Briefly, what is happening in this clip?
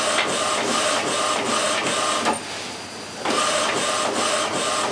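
Epson WorkForce WF-2010W inkjet printer printing a test sheet.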